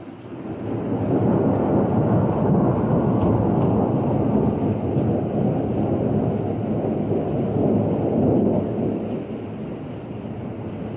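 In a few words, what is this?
thunder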